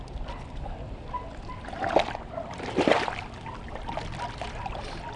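Shallow lake water splashing and trickling, with two louder splashes about one and a half and two and a half seconds in.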